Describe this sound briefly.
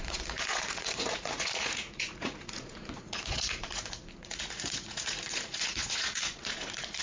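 Wrapper of a basketball trading card pack crinkling irregularly as the pack is handled and opened.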